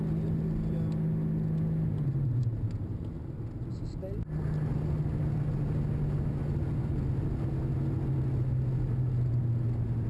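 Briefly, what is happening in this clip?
Citroën Traction Avant 15 Six's straight-six engine under way, its note rising and falling with throttle and gear changes.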